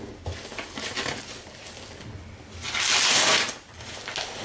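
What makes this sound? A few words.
hook-and-loop fastener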